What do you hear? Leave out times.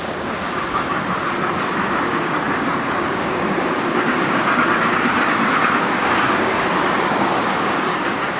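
Outdoor ambience: a steady rushing background noise with small birds chirping over it many times throughout.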